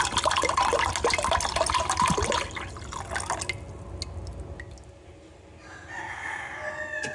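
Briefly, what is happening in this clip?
Fresh coconut water poured from a green coconut into a ceramic bowl.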